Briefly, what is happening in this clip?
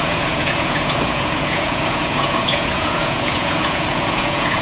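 Steady trickling of aquarium water, with small drips and splashes scattered through it.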